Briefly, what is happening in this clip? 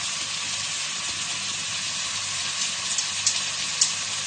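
Chicken pieces with onion and garlic sizzling in a metal pot as a spatula stirs them, with a few sharp clicks of the spatula against the pot.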